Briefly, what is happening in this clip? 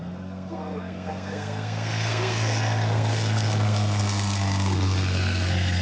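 Supermarine Spitfire's Rolls-Royce Merlin V12 engine and propeller passing low on landing approach with the undercarriage down.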